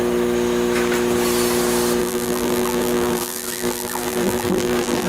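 Fingers rubbing aircraft fabric tape down onto the fabric-covered surface so it tacks in place: a faint, soft scratching, loudest about three and a half seconds in, over a steady low hum.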